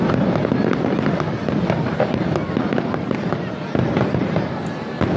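Aerial fireworks bursting overhead: a dense, irregular run of sharp bangs and crackles, several a second.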